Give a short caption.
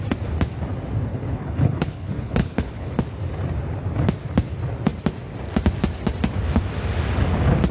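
Aerial fireworks display going off in a continuous barrage.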